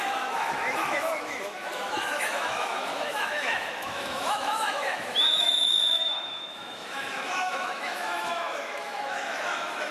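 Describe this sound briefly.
Voices of spectators and coaches calling out, echoing in a large sports hall.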